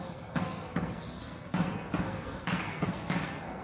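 Chalk knocking and scraping on a blackboard as a ring structure is drawn: a string of about seven sharp, irregular taps.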